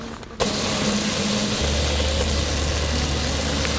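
Camp cooking over a portable gas stove: a loud, steady hiss that cuts in abruptly about half a second in, with a low steady rumble joining a little over a second later.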